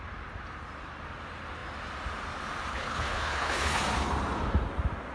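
A car passing by on the road, its tyre and engine noise growing louder to a peak about three and a half seconds in and then fading. Wind rumbles on the microphone throughout and buffets it harder near the end.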